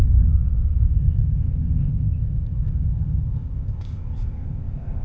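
Steady low road and engine rumble inside a moving car's cabin, with a couple of faint clicks about four seconds in.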